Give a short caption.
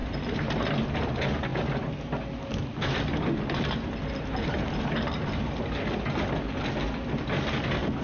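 Kobelco hydraulic excavator's diesel engine running steadily under load as the steel bucket digs sand and rock, with many sharp scrapes and knocks of stones against the bucket.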